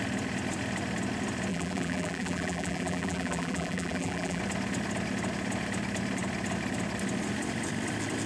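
Jawa 350 two-stroke twin engine idling while still cold. At about 40 degrees it is not yet warm enough and runs unevenly until it heats up.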